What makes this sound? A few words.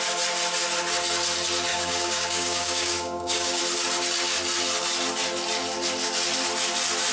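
wire brush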